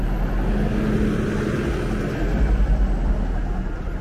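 Road traffic: a motor vehicle engine running close by with a steady low hum over road noise, growing a little louder just past halfway.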